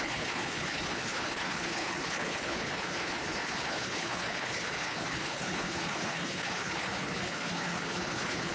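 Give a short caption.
Heavy rain pouring steadily.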